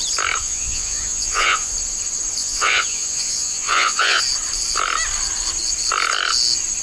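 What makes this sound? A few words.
toucan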